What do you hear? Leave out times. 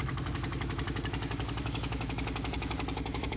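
Small boat motor running steadily with a fast, even pulse.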